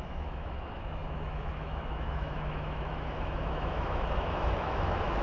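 Jet airliner engines heard at a runway, a steady rumble that slowly grows louder.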